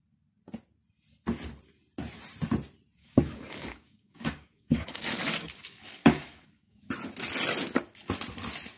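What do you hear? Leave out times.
Packaging from a grocery and household delivery being handled and opened: irregular bursts of rustling and crinkling, with a few sharp knocks.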